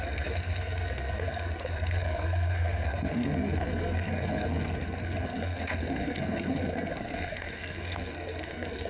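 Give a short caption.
Muffled underwater sound heard through a camera housing.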